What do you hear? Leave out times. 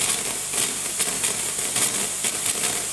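Gaggia Classic Pro espresso machine steam wand blowing steam into a towel: a steady hiss with a fine crackle running through it.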